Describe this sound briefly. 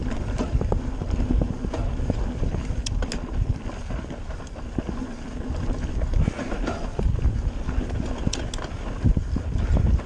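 A Radon Swoop 170 mountain bike riding fast down a dirt forest trail: tyres rumbling over the ground, with frequent short knocks and rattles from the bike over roots and bumps.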